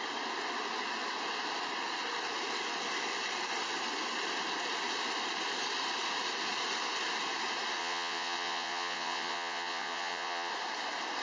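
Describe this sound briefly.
Electric model train running around its metal track, a steady whirring rumble of motor and wheels.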